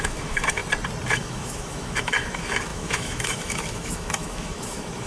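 New oil filter being fitted to a Yamaha 115 outboard: scattered light metallic clicks and scrapes as it is handled and threaded on, the sharpest about halfway through, over a steady low background rumble.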